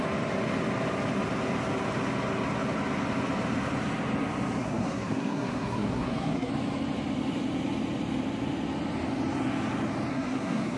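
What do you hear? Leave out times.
Combine harvesters running while harvesting: a steady machine drone with a low hum that fades in places.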